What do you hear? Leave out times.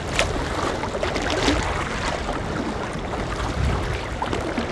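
Waterside ambience: wind noise and water lapping.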